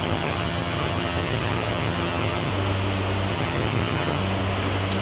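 A steady low hum with an even hiss over it, unchanging throughout.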